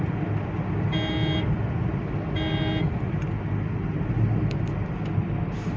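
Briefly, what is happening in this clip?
Steady engine and tyre rumble heard inside a car's cabin at highway speed.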